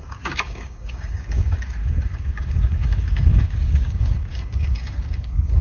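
Light clicks and a knock from fishing rods and their rest being handled, about half a second in, then a low rumble that swells from about one and a half seconds in.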